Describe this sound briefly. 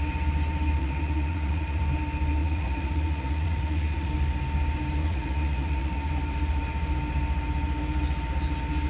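Steady rumble inside an electric passenger train running at speed, with a constant high whine and a lower hum over it.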